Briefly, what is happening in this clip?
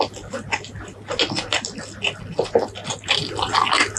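Close-miked eating: a person biting and chewing, with rapid crunches from raw green vegetables and wet mouth sounds.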